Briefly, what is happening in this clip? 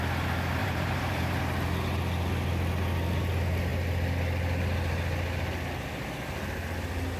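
Farm machinery running with a steady, loud low drone and a constant hum over it.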